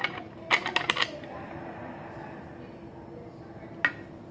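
A few sharp clicks and taps of hard objects being handled: one at the start, a short cluster about a second in, and one more near the end, over a faint low hum.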